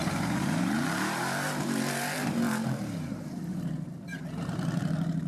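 Off-road trial buggy's engine revving under load as it climbs out of a ditch. The note rises for about two seconds, falls back, then settles to a steady run for the last couple of seconds.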